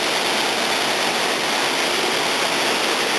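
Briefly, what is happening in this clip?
Small mountain waterfall pouring over rock into a pool: a steady, loud rush of falling water with no let-up.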